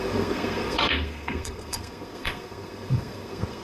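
Snooker balls clicking during a shot. About a second in comes a sharp click as the cue ball is struck and meets the ball beside it, the loudest sound; a second sharp click of ball on ball follows about a second and a half later, then a soft knock.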